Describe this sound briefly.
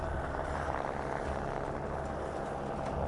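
Light helicopter hovering, its rotor running steadily.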